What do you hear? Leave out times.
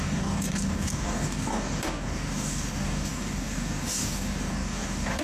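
An engine runs steadily with a low hum, likely the equipment powering the spray rig.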